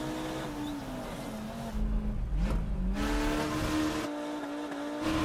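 Race car engine running hard under load. Its pitch sinks, then jumps back up after about three seconds, and the sound cuts abruptly between louder and quieter takes several times.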